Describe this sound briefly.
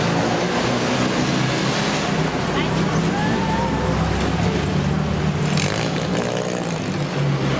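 Engines of pre-war vintage sports cars running steadily as they pass one after another along a crowded street, with crowd chatter on top.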